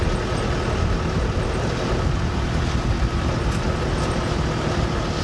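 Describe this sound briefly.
Safari jeep's engine running steadily as it drives along a dirt track, heard from on board with the low rumble of the ride.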